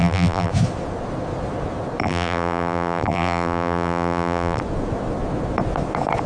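Stone pestle grinding mineral pigment in a stone mortar: a steady scraping grind with a few dull knocks at the start, then scattered sharp stone-on-stone clicks, bunched into a quick run of taps near the end.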